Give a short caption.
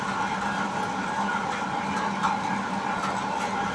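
Strands of farsan dough frying in a large kadhai of hot oil: a constant sizzle and crackle with scattered sharp pops, over a steady mechanical hum.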